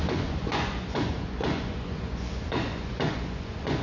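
Hammer blows on metal, about seven sharp ringing knocks at an uneven pace, knocking a stuck rear brake disc loose from the hub of a BMW E36.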